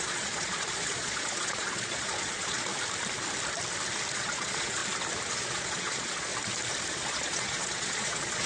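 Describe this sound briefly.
Mountain stream water trickling and splashing down a rock face into a shallow pool, a steady even rush of water.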